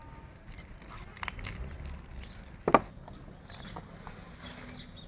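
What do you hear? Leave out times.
Steel piston rings clinking and scraping against a diesel engine piston as they are handled and worked into the ring grooves by hand.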